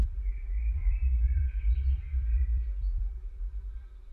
Kriaunos., Lithuania, observation tower
contact microphones on the metalic construction of 36 meters observation tower
5 June 2016, 15:15